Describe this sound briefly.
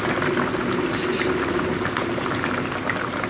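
Spiced broth with chicken pieces boiling in a nonstick pan, bubbling steadily at a full boil.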